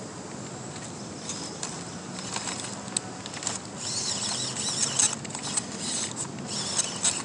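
Tyres of an RC rock crawler crunching and rustling through dry bark mulch as the truck crawls down the bank, a dense crackle of small clicks that grows louder from about two seconds in.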